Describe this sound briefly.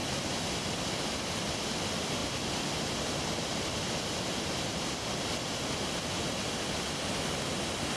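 The Stuibenfall, a large alpine waterfall, plunging and churning.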